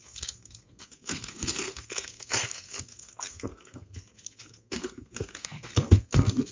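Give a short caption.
Paper crinkling and rustling in irregular bursts as a child unwraps a present: tissue paper and gift wrap being handled and pulled.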